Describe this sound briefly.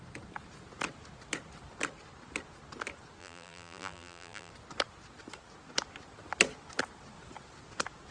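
Jumping jacks.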